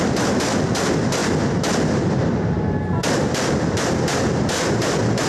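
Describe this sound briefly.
Ground firecrackers exploding in a rapid, unbroken barrage of loud bangs, so close together that they run into one continuous crackle.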